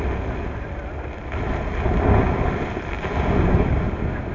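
Rumbling noise of earth and rock pouring from a dragline bucket onto a spoil heap, mixed with machinery and wind on the microphone. It swells twice around the middle.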